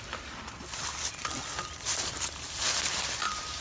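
Tomato plants' leaves rustling and brushing as twine is pulled through them, with footsteps on straw mulch.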